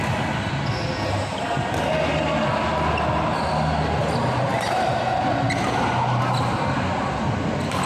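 Badminton rally: several sharp racket strikes on the shuttlecock, spaced a second or more apart, echoing in a large sports hall, over a steady background of voices from the other courts.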